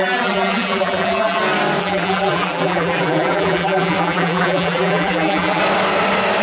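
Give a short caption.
A pack of WISSOTA Mod Four race cars' four-cylinder engines running hard together, a steady loud drone of several engines whose pitches rise and fall as the cars accelerate and lift.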